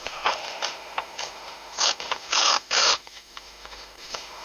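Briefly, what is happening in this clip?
Paper and craft materials handled on a tabletop.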